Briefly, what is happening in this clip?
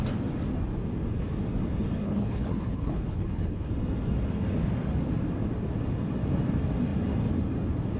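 Container freight train's wagons rolling past close by: a steady low rumble of wheels on rail, with a few short knocks now and then.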